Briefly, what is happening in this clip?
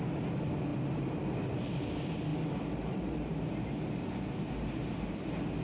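Athens Metro Line 2 train heard from inside the car as it pulls away into the tunnel.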